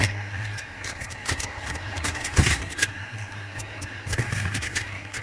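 Scattered small clicks and scrapes of stiff plastic 3D-printer filament being handled and pushed into the printer's metal extruder, over a steady low hum from the powered printer.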